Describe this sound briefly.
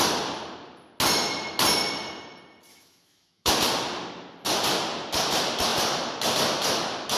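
Pistol shots fired in quick strings of two to five during a practical shooting stage, about thirty in all, each ringing out with a long echo off the hard walls of an indoor range. Brief pauses between strings come as the shooter moves to new positions.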